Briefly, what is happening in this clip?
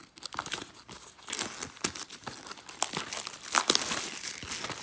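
Plastic shrink-wrap being torn and peeled off a Yu-Gi-Oh! booster box by hand.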